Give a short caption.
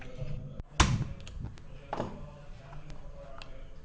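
Kitchen handling sounds: a ladle stirring curry in a clay pot.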